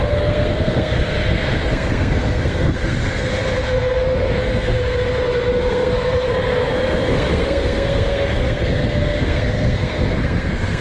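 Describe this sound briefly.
Electric go-kart motor whining under way, heard from on board the kart, its pitch slowly rising and falling with speed, over a steady low rumble of the kart running on the track.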